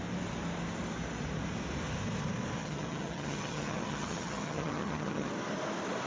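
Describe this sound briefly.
Tram heard from on board, setting off from a stop and running along the street: a steady rumble of wheels on rail and motors.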